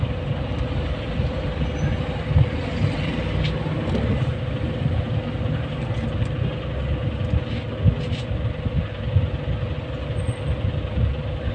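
Steady background rumble and hiss with a constant hum, with a few faint clicks and taps scattered through it.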